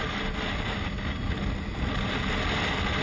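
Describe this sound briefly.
Motorcycle under way at road speed.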